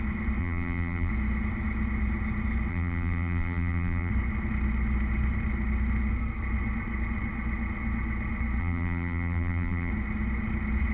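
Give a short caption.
Radio-controlled truck's motor and drivetrain running steadily, picked up close by a camera mounted on the truck, with a constant whine over a low rumble.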